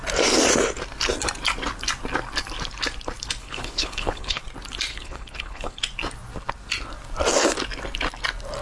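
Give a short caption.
Close-miked eating: wide wheat noodle sheets with shredded cucumber being slurped up and chewed, with many small wet mouth clicks and crunches. Several louder slurps stand out.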